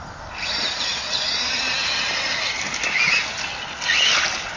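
Radio-controlled rock crawler truck driving on ice with its tyres slipping. There is a steady hiss, and a short rising squeal about four seconds in.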